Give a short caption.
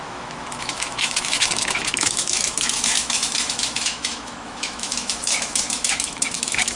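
Two small chihuahuas playing: a fast, irregular run of clicks and scrabbling, typical of dog claws skittering on hard floors.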